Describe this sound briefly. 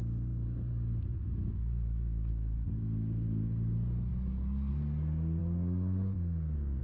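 Sixth-generation Honda Civic's engine and exhaust heard from inside the cabin with the windows open. The car has no catalytic converter, only a resonator (intermediate muffler) in the pipe.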